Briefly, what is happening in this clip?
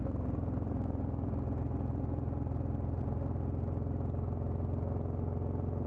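Triumph Thunderbird motorcycle engine running steadily at cruising speed, heard from on the bike.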